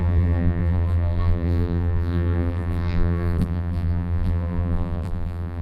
大園海濱休憩區, Dayuan Dist., Taoyuan City - Sightseeing fishing port
Sightseeing fishing port, Visitors, Child, Aircraft sound